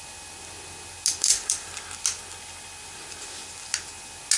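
Sharp clicks of hard plastic toy parts as a key is pushed into a toy blaster and turned: a quick cluster of four clicks over a second in, then single clicks a little after two seconds, near four seconds and near the end.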